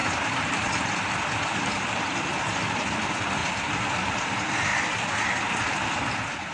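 Steady rushing noise that fades out in the last second.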